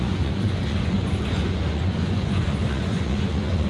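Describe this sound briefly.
Train of railroad tank cars rolling past on the track.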